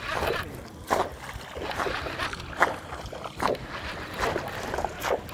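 Short, irregular water splashes and slaps, roughly one or two a second, over a steady outdoor hiss: a topwater stick bait being twitched across the lake surface.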